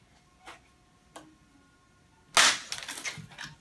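A vinyl record snapped by hand: a few faint clicks as it is bent, then one loud sharp crack about two and a half seconds in, followed by about a second of smaller crackling as the pieces come apart.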